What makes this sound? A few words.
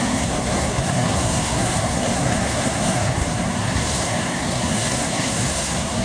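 balloon burner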